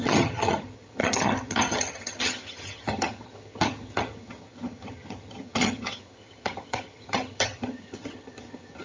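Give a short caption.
Irregular clicks and knocks of a plastic extension socket box being handled on a wooden table while a screwdriver takes out the screws of its back cover, loose screws dropping onto the wood. A low steady hum runs underneath.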